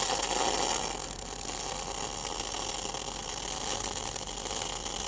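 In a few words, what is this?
welding arc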